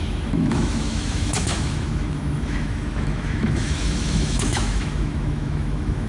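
Automatic labelling machine running as plastic jugs pass on its conveyor: a steady hum and hiss, broken twice by a sharp double click, about three seconds apart, each with a swell of hissing around it, as one jug after another is labelled.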